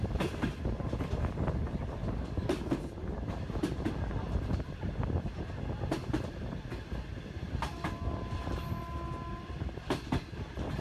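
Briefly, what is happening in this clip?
Conventional locomotive-hauled passenger coach running at speed, heard from an open window: steady wheel rumble and wind noise, with the wheels clacking over rail joints and switches.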